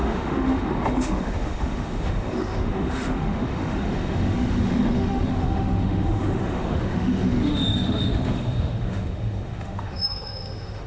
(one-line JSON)
{"title": "Jadavpur Station, Kolkata, West Bengal, India - Jadavpur station platform ambience", "date": "2013-09-12 06:01:00", "description": "Jadavpur station is a sub urban station on the Sealdah south section within city's municipal area. This section is very busy all the time. This is the most efficient and cheapest way to connect the city with southern areas upto Sunderbans. The train are extremely crowded all the time. And the platforms are very busy. This recording is made early in the morning, at 6 am.", "latitude": "22.50", "longitude": "88.37", "altitude": "7", "timezone": "Asia/Kolkata"}